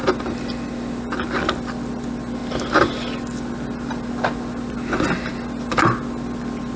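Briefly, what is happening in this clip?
Fillet knife cutting and scraping through small yellow perch on a plastic cutting board.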